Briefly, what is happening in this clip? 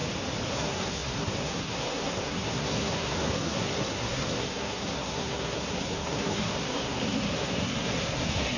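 Muddy floodwater of a swollen river rushing and churning around tree trunks and brush, a steady, unbroken rushing noise.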